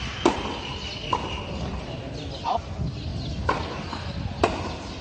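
Tennis ball pocking off rackets and the hard court during a doubles rally: about five sharp hits roughly a second apart, the first and last the loudest.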